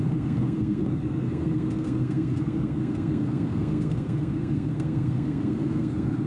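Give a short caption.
Steady cabin drone of a Boeing 747-400 in flight, heard from a window seat over the wing: engine and airflow noise making a low, even hum.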